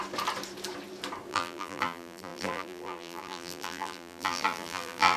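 Slotted spatula stirring thick, wet tomato-onion gravy in a nonstick wok: soft wet scrapes and light clicks, irregular and repeated, over a faint steady hum.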